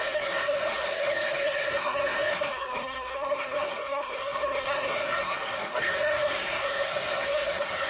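Steam whistle of Dollywood Express Engine 70, a coal-fired steam locomotive, blown in one long, loud blast that sounds several notes at once, its pitch dipping briefly a few times.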